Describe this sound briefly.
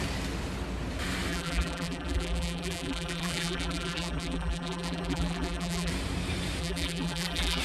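HO scale model passenger train running along the layout track: a steady electric hum with the wheels clattering over the rails. A few times a brighter, higher whir swells up and fades as slot cars race past.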